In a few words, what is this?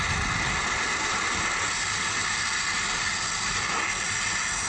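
gas torch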